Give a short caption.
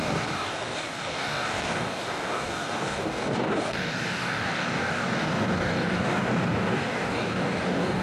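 F-35 jet engine (Pratt & Whitney F135 turbofan) spooling up with a rising whine.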